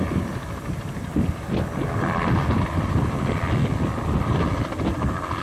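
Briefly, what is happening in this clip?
Bell 206B-3 JetRanger III helicopter flying low, its turboshaft engine and two-blade main rotor beating steadily, swelling and easing in loudness as it passes and turns.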